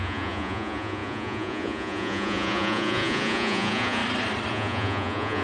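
A passing road vehicle, its noise rising to a peak about three and a half seconds in and then fading.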